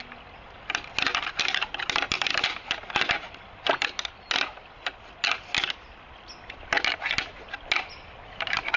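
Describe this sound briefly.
Footsteps crunching and crackling through dry leaves and twigs, in irregular bouts of a few steps with short pauses between.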